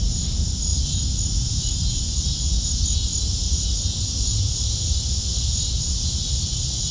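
A steady evening chorus of insects, an unbroken high-pitched shrilling, over a low rumble on the microphone.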